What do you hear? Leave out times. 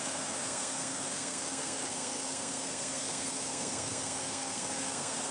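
Niigata HN-80C CNC horizontal machining center running under power while its pallet table traverses: a steady hum with a few held tones and a hiss over it.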